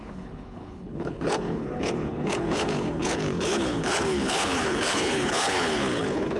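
An engine revved hard in quick repeated blips, its pitch sweeping up and down about twice a second, with sharp exhaust pops and crackles. It starts about half a second in and falls away near the end.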